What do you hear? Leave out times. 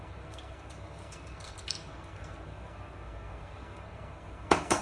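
Kitchenware clinking against an iron wok as cooking oil is poured in. A few faint ticks come first.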